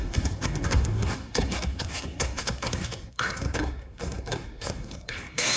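Wooden door trim being hand-sanded with an 80-grit sanding sponge in quick back-and-forth rubbing strokes. Near the end a cordless stick vacuum switches on and runs with a steady hiss and whine, sucking up the sanding dust.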